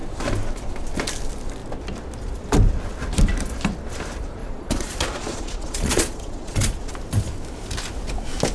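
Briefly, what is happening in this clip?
Irregular knocks, clicks and rustling of someone handling things at close range, with scattered low thumps.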